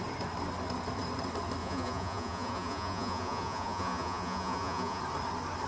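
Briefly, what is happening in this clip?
A machine running steadily, giving a continuous dense noise with a faint high whine and a low hum underneath.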